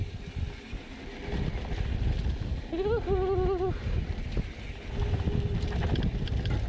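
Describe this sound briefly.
Wind buffeting the helmet-camera microphone over the rumble of mountain bike tyres rolling on a dirt singletrack.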